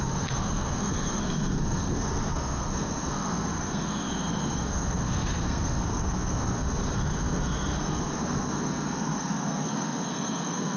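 Insect chorus, a steady high-pitched buzz from crickets, with a faint short chirp every few seconds and a low rumble of wind on the microphone. A single click sounds about half a second in.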